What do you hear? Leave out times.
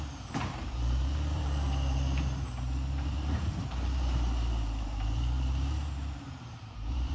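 Caterpillar D6R XL crawler dozer's diesel engine working under load as it pushes earth, the engine note sagging and picking up again several times, with high squealing from the steel tracks over it.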